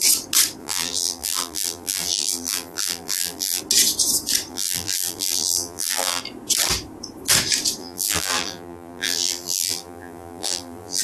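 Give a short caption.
A deck of tarot cards being shuffled by hand and cards laid down on a wooden desk: a long run of quick, irregular crisp snaps and rustles.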